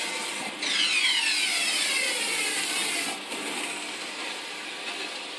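WitColor Ultra 9200 3.2 m eco-solvent large-format printer running as it prints a banner, its print-head carriage moving across the media with a steady mechanical whirr. A falling whine starts about half a second in.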